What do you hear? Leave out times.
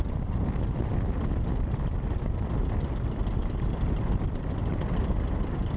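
Steady low rumble of engine noise and wind buffeting on a microphone mounted on a moving car's rooftop landing platform, beneath a Piper Cub.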